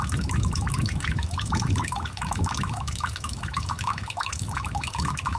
Sasino, near Chelst brook - water tank trickle
water running down from a steel barrel into a water tank.